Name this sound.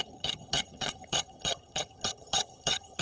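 hammer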